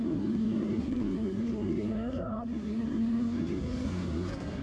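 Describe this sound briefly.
Dirt bike engine running under way at trail speed, its pitch rising and falling with the throttle.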